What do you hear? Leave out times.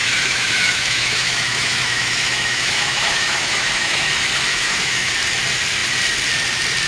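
Battery-powered Thomas TrackMaster toy engines running on plastic track.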